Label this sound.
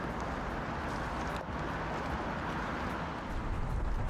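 wind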